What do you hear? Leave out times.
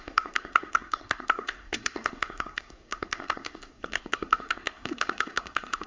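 Rapid ASMR mouth sounds made into a cupped hand close to a microphone.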